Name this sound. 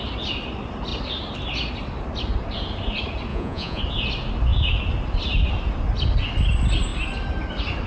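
bird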